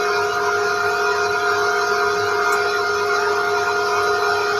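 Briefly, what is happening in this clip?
Small DC water pump and the Lenovo CPU-cooler fan of a Peltier cooler running together: a steady electric motor hum with a few clear fixed tones.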